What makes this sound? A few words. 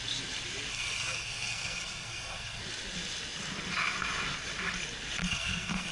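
motorboat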